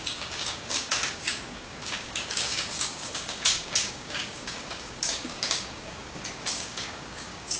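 Crinkling of a small plastic candy wrapper being unwrapped by hand: irregular, crisp crackles coming in quick clusters.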